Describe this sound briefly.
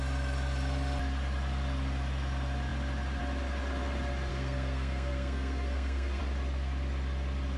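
Bobcat MT100 mini skid steer's engine running steadily up close.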